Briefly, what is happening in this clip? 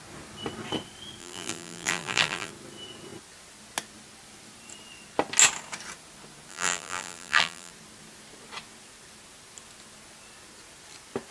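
Close-up handling of small hard objects.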